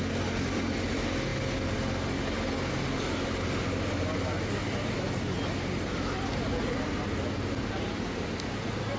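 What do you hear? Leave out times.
Busy city street ambience: passers-by talking over a steady low hum of traffic.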